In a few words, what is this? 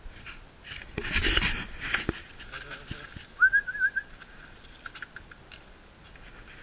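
footsteps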